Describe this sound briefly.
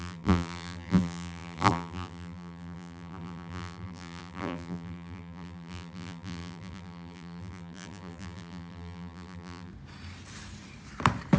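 Light handling noise on a cardboard tabletop: plastic toy glasses and chalk knocking and scraping.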